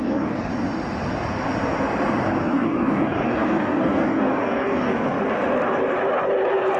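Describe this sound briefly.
General Dynamics F-16 Fighting Falcon's Pratt & Whitney F100 turbofan running at high power with the afterburner lit. It makes a loud, continuous jet roar with sweeping, phasing tones that rise and fall as the aircraft manoeuvres overhead.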